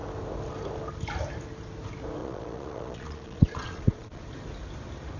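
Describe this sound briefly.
Water splashing and dripping softly as lettuce leaves are rinsed by hand in a pot of water and lifted into a plastic bowl.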